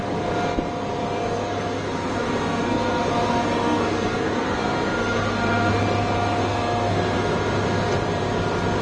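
Generator set engine running steadily: a constant low drone with faint steady whining tones above it.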